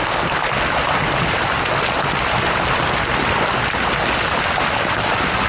Śródmieście Północne, Warszawa - Fontanna Kinoteka
8b Fontanna Kinoteka w Palac Kultury i Nauki, Plac Defilad, Warszawa